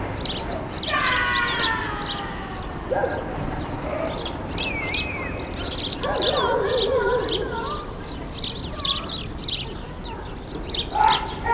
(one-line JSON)
{"title": "Imsouane, Maroc - Birds in Imsouane", "date": "2020-12-27 12:06:00", "description": "Birds in Imsouane, Zoom H6", "latitude": "30.85", "longitude": "-9.82", "altitude": "32", "timezone": "Africa/Casablanca"}